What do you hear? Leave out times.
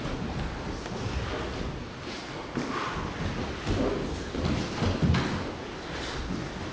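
Grappling on padded mats: irregular thuds and shuffling of bodies, knees and feet on the mats, with a few sharper knocks.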